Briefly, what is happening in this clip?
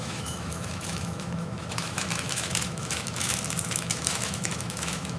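Crinkling and crackling of a plastic ramen noodle wrapper and a foil seasoning packet being handled.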